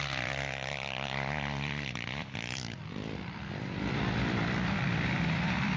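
ATV quad engines running under load as quads climb a steep dirt hill track. The engine sound dips about halfway through, then grows louder again near the end.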